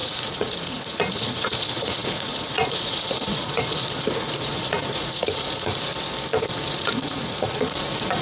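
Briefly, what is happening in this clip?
Saba banana slices sizzling as they fry in oil in a wok. Frequent short taps and scrapes come from a wooden spatula turning them in the pan.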